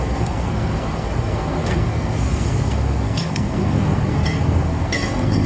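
Metal spoon and fork clinking and scraping on a plate of fried rice, several short light clinks, over a steady low rumble.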